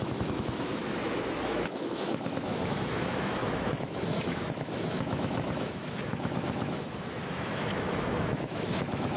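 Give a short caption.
Machine guns firing full-auto: rapid strings of shots, overlapping and nearly unbroken, with brief gaps between bursts in places.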